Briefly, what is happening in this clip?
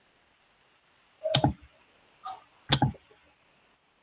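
Computer mouse clicking.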